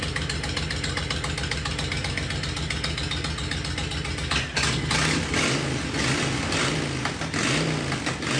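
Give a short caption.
Honda VTX1300 V-twin engine running after a carburetor clean-out and intake clamp fix.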